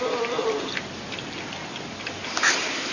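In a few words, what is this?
cat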